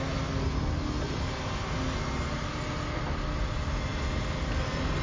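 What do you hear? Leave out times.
Diesel engines of excavators running steadily as they dig and swing.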